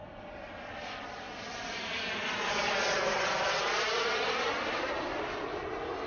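Turbine engine of a radio-controlled model jet flying past. Its rushing jet noise swells to a peak about two and a half to three and a half seconds in, then eases slightly as the plane moves away.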